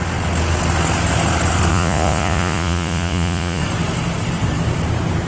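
A vehicle engine running steadily: a low drone over general street noise.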